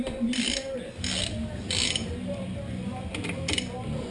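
A socket ratchet clicking in short strokes, about three strokes in the first two seconds, then a few sharp clicks: turning the connecting-rod bolts of an engine being taken apart.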